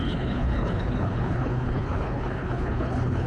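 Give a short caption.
Electric commuter train of the SRT Red Line running with a steady rumble and low hum, faint high whine tones coming and going.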